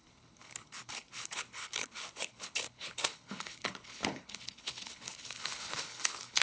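Scissors cutting through a padded paper bubble mailer, then the mailer and a plastic card sleeve crinkling as the contents are pulled out: a run of short scrapes, snips and rustles.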